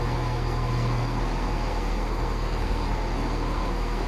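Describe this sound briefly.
A British Rail Class 168 diesel multiple unit idling at the platform, its underfloor diesel engines giving a steady low hum.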